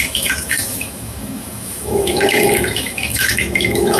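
Coconut milk being squeezed by hand out of ground coconut in a cloth: faint wet splashing and dripping into a bowl in two spells, a short one at the start and a longer one from about two seconds in.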